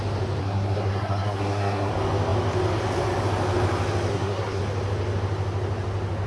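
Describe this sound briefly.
Steady low drone of a vehicle engine with road noise, holding an even level throughout.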